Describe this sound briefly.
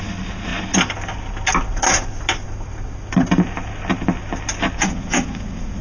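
Automatic record changer cycling: a run of clicks and clunks as the next 78 rpm record drops onto the turntable and the tonearm swings over and sets down.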